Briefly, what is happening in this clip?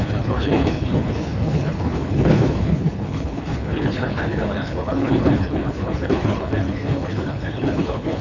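Cabin of a 415 series electric train running along.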